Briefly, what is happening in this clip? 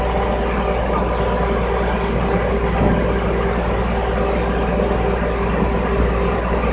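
Crawler crane's diesel engine running steadily while it holds a suspended precast concrete column, with a few light knocks.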